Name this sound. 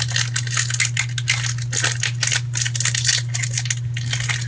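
foil wrapper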